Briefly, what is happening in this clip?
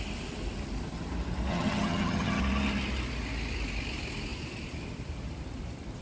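A line of cars, SUVs and trucks driving past one after another: engines running under a steady low rumble, with tyre hiss on the wet road swelling and fading as each vehicle goes by.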